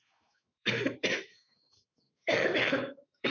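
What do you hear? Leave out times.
A woman coughing into her hand and a tissue over a videoconference line.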